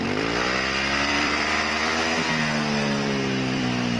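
Yamaha NMAX 2020 scooter's single-cylinder engine breathing through an aluminium SKR racing silencer with no dB killer fitted. It is revved up once over about two seconds, then eases slowly back down.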